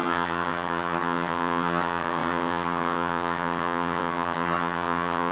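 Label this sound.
background noise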